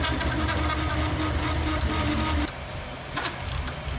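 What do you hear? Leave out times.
UP 3D printer printing: its stepper motors whir and buzz in shifting tones as the print head moves, with scattered ticks over a steady low hum.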